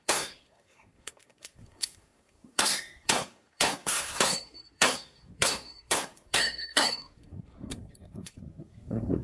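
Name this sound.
pistol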